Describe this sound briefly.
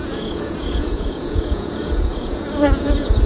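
Honeybees buzzing around an opened hive during a frame inspection.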